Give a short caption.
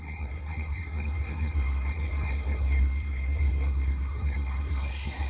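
Wisconsin & Southern diesel locomotive sounding its horn for a grade crossing: a long blast, a short blast.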